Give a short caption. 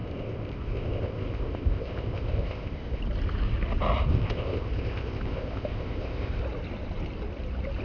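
Small waves lapping against a rocky shoreline under a steady low rumble.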